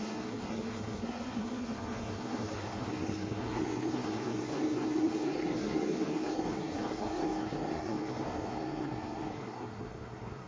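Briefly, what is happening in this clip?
Berlin S-Bahn class 485 electric train pulling along a platform, its traction motors giving a whine that climbs steadily in pitch as it picks up speed, over wheel-on-rail rumble.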